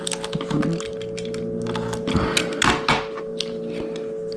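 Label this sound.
utility knife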